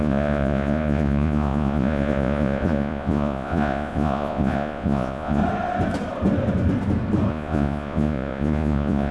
FC St. Pauli against Werder Bremen, nearby the guest fan block. Before game starts, guest supporters start bengal flares
9 April 2022, ~13:00